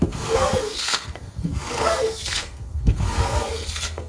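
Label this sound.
carpet scraper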